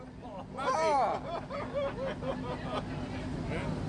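Men laughing and exclaiming in delight: a rising-and-falling whoop about a second in, then a run of short laughs, with crowd chatter behind.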